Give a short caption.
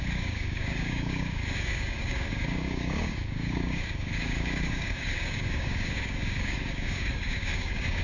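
Single-cylinder four-stroke trail bike engine running under way, first holding a steady note.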